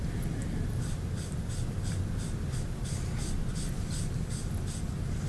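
Cotton pad rubbing powdered pastel chalk onto paper along the edge of a paper mask, in quick, even back-and-forth strokes about three a second, over a steady low hum.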